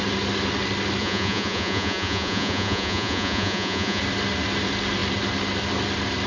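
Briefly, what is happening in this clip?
Washing machine running, its electric motor sounding steadily.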